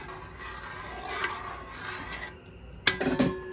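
Steel ladle scraping and stirring through milk and vermicelli in a metal pot, with a louder run of clattering about three seconds in.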